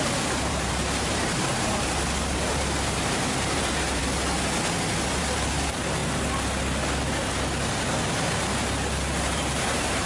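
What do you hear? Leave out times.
Tour boat under way: its engine running with a steady low drone, the wake churning and rushing at the stern, and wind buffeting the microphone.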